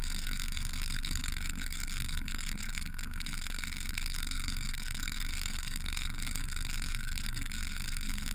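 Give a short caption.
Boat engine running steadily under way, a constant low drone that does not change.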